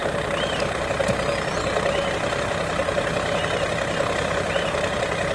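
Steady hiss and drone as compressed air is fed through a chuck on the valve into a skid-loader tire whose bead has just been seated, with an engine-like hum underneath. A few faint high chirps come and go.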